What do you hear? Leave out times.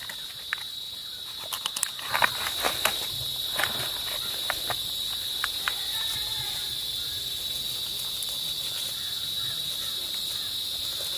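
A steady high-pitched insect drone throughout.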